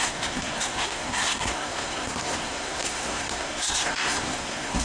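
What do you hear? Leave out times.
Hand writing, with short irregular scratching strokes of a pen, marker or chalk as a calculation is written out, over a faint steady hum.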